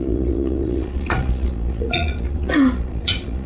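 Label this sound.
phone ringtone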